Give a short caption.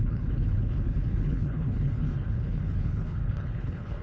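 Steady low rumble of a car being driven: engine and tyre noise on the road.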